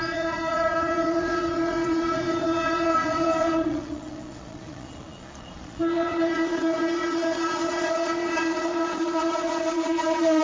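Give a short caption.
Train horn sounded in two long, steady blasts.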